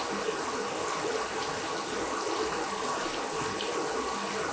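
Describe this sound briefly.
Paneer cutlets shallow-frying in hot oil in a pan: a steady sizzle with small crackles and pops.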